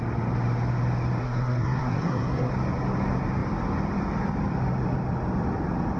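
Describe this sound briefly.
Turbocharged 12-valve Cummins diesel pulling a pickup along the road, heard from inside the cab with road noise.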